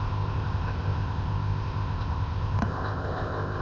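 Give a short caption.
Boat engine running steadily under way, a deep hum with the rush of the wake along the hull.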